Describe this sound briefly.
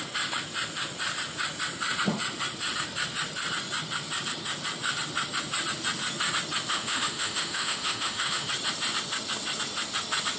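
Live-steam garden-scale Hunslet Waril Class locomotive chuffing steadily as it runs.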